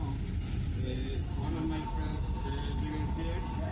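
Train-station ambience on a moving escalator: a steady low rumble under other people's voices, with a thin steady tone coming in about one and a half seconds in.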